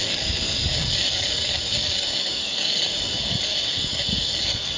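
Fishing reel's drag running steadily in a high whine as a hooked shark pulls line off against the bent rod. Gusts of wind buffet the microphone.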